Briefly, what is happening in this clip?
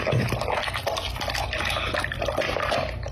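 A dog eating wet food (meat and vegetable pieces in broth) from a bowl: continuous fast, wet chewing and smacking of its jaws, with slurping.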